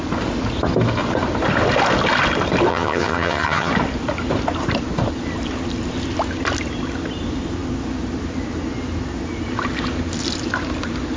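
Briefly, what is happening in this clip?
Canoe being pushed off from a rocky shore with a wooden paddle.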